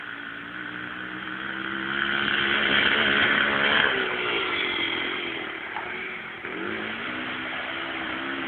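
Motocross bike engine revving. It gets louder to a peak about three and a half seconds in and then fades, and its pitch dips and climbs again about six and a half seconds in.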